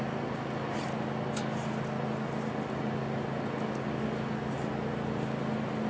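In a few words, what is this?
catcher's mitt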